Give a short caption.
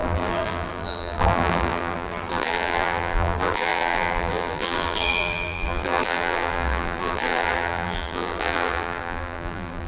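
Squash rally.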